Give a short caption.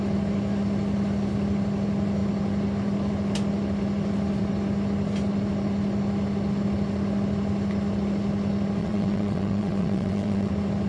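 Caterpillar C13 ACERT inline-six diesel of a NABI 416.15 transit bus running with a loud, steady drone that holds one pitch throughout, heard from on board the bus.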